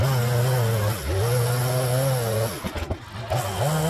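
Echo CS-3510 two-stroke chainsaw running at high revs while carving wood. Its pitch sags and recovers several times as the chain bites. About three seconds in the engine speed briefly drops and picks up again, then it holds at steady high revs near the end.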